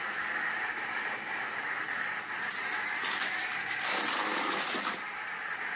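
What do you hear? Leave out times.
Vacuum cleaner running with a steady whine.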